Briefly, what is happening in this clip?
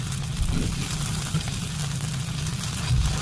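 Dandelion and oat fritters sizzling steadily in a little oil in a cast iron skillet, with a faint crackle.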